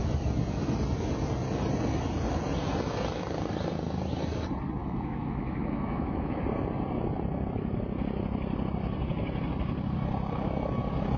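Mi-24 attack helicopter in low flight: fast, steady rotor blade beating over the whine of its turbine engines. The sound changes abruptly about four and a half seconds in.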